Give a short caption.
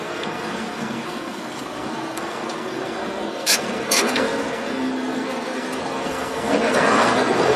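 International Harvester 1255 XL tractor's engine running steadily, heard from inside the cab, with a few sharp knocks.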